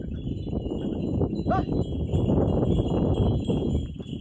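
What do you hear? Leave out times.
Brass bells on the neck collars of a pair of working bullocks ringing steadily as the animals walk pulling a seed drill, over a louder low rumble.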